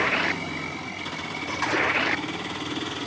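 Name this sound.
tractor engine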